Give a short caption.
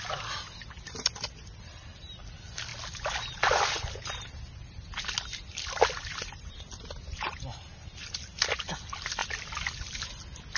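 Hands sloshing and splashing in shallow muddy water while groping through the mud for fish, an irregular run of small splashes and trickles.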